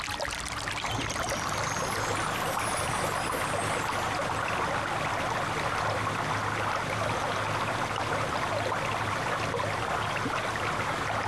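Mountain stream running: a steady rush of water with many small splashes and gurgles.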